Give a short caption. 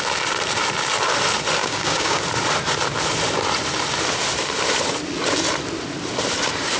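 Fabric rustling and crinkling, with many small irregular scrapes and clicks, as a person handles the front of his jacket and his backpack straps.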